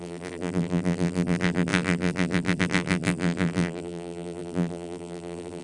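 Emco F1 milling machine axis being inched toward a 1 mm slip gauge in small steps. It gives a quick run of even clicks, about six a second, over a low hum for some three seconds, then one more click.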